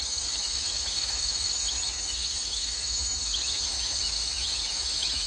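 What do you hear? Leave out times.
Steady, high-pitched chorus of insects chirring, with faint scattered chirps over a low background hum.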